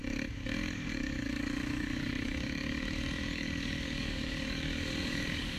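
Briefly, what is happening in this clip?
Honda TRX400EX quad's single-cylinder four-stroke engine running under throttle while riding.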